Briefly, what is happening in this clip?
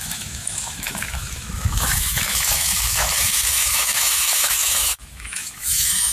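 Crayfish and chillies sizzling in a hot stone pot over a wood fire, heard as a dense hiss.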